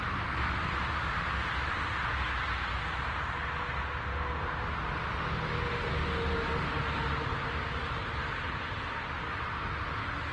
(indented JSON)
{
  "title": "ratingen, autobahn A52. höhe kaiserswerther str",
  "description": "verkehrsgeräusche der A52, nachmittags\nfrühjahr 2007\nsoundmap nrw:\nsocial ambiences/ listen to the people - in & outdoor nearfield recordings",
  "latitude": "51.30",
  "longitude": "6.81",
  "altitude": "45",
  "timezone": "GMT+1"
}